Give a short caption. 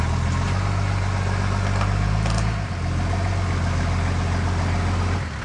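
Toyota Land Cruiser pickup's engine running steadily in low range while it pulls a chain dragging a bulldozer track, its pitch stepping up and down a few times.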